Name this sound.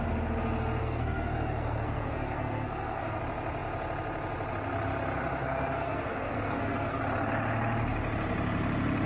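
tractor engine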